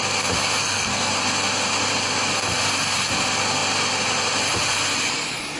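A faulty 1979 CRB Diamond Mascotte organ's loudspeaker gives a steady loud hiss with a low hum under it while keys are played, the notes barely coming through the noise: the signal is not reaching the speaker properly. The hiss dies away near the end.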